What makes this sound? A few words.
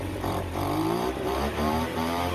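leaf blower engine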